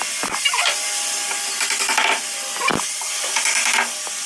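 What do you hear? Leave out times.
Workshop sounds.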